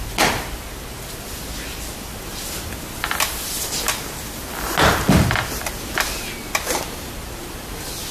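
Dancers' feet and hands on a hard floor: a string of sharp thumps, slaps and scuffs, the loudest about five seconds in.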